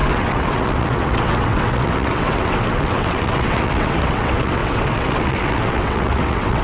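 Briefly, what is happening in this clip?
Steady rain, an even hiss scattered with many small drop ticks.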